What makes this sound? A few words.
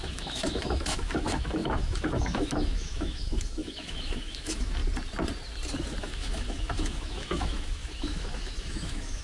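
footsteps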